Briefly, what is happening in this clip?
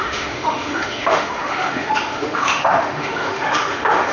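Scattered small clicks and clinks of people eating at a table: plates, glasses and a spoon in the serving bowl being handled, over a faint steady hum.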